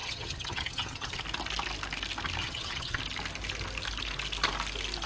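Whole char (iwana) deep-frying in hot oil: a steady, dense crackle of fine bubbles. Its sound has changed a lot, the kind of change that comes as the fish's moisture cooks out during frying.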